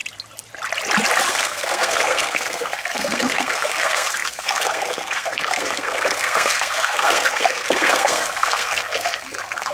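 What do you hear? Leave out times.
Shallow muddy water sloshing and trickling as hands grope through it, feeling for fish.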